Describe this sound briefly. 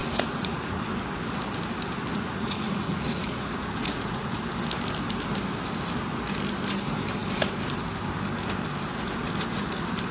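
Folded paper units of a 3D origami model rustling and ticking as they are handled and slotted into place, in many small, irregular clicks over a steady low hiss.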